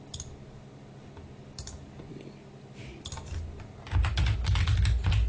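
Typing on a computer keyboard: a few scattered key clicks, then a quick run of keystrokes with low thuds in the last two seconds.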